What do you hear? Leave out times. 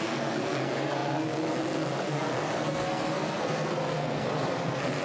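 Engines of several compact demolition-derby cars running and revving together in a loud, steady din, their pitch rising and falling as the drivers work the throttles.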